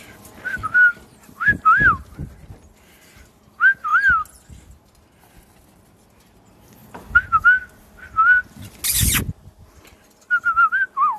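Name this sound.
whistling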